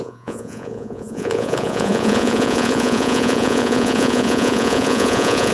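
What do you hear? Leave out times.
Domestic sewing machine quilting through a fabric sandwich.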